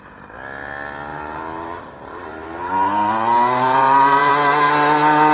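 1/5-scale Primal RC Raminator monster truck's two-stroke gas engine at speed, the truck coming toward the listener from far down the road. The engine comes in about half a second in, drops back briefly, then its note rises and grows steadily louder as the truck approaches.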